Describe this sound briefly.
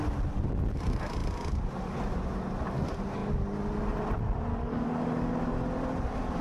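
Car engine heard from inside the cabin, accelerating hard on track.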